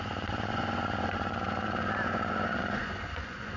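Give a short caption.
Suzuki V-Strom 650's V-twin engine pulling uphill, its pitch rising and falling with the throttle and gear changes.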